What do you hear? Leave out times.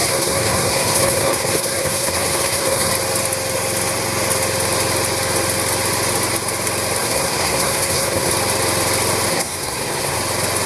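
Small gasoline engine of a Struck RS196 tracked mini tractor running steadily, its pitch holding level.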